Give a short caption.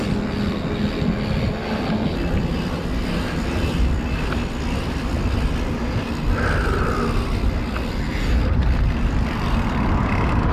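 Wind rumbling on the mic of a mountain bike rolling along pavement, with steady tyre noise.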